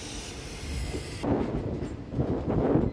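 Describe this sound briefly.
Train horn sounding in five long blasts.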